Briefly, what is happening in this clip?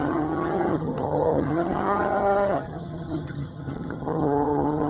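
Beef cattle in a herd mooing.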